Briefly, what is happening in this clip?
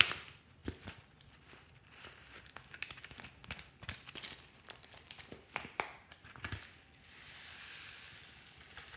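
Soft plastic pouches crinkling and crackling as they are squeezed to empty foam beads into slime, with many sharp clicks in uneven clusters.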